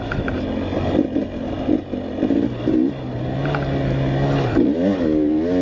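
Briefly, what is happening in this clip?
Enduro dirt bike engine revving up and down as the bike is ridden hard.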